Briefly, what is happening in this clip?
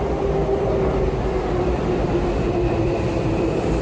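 Tokyo Metro 17000 series electric train pulling into a station platform and slowing. There is a steady rumble of wheels on rails and a whine that falls slowly in pitch as the train decelerates.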